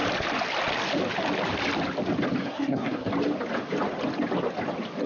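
River water rushing and rippling, a steady wash dotted with many small splashes.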